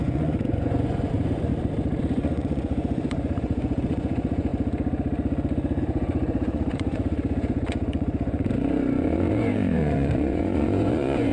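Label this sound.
dirt bike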